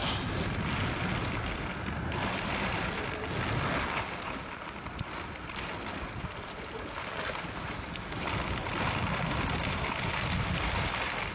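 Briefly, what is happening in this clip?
Tropical-storm wind and heavy rain.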